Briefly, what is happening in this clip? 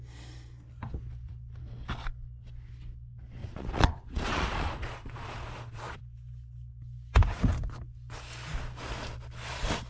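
Hands handling the furnace's blower compartment and blower wheel: irregular scraping and rubbing with a few sharp knocks, over a steady low hum.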